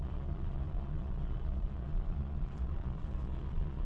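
Steady road and engine noise of a car travelling at speed, heard from inside the cabin: a constant low rumble with a faint hiss above it.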